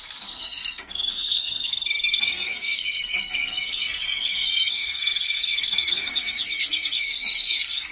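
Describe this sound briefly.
Timbrado español canaries singing in a dense, overlapping chorus of rapid trills and rolls mixed with longer held notes, carrying on without a break.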